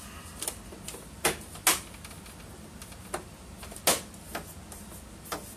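A series of sharp, irregularly spaced clicks from a screw being backed out with a Phillips screwdriver from the plastic back cover of an HP TouchSmart 320 all-in-one PC. The clicking is the sign that the screw is nearly all the way out.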